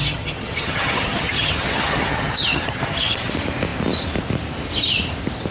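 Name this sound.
bird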